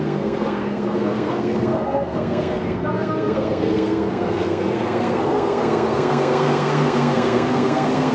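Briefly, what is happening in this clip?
Several dirt-track sport modified race cars running laps, their engines rising and falling in pitch.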